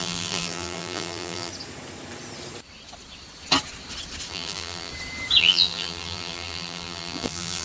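A single sharp knock as a whole roast duck is flipped and set down on a glass sheet, over a faint outdoor background. About two seconds later a bird chirps briefly.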